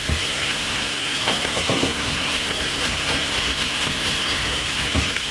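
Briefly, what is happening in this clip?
Sliced vegetables sizzling steadily as they stir-fry in a non-stick wok.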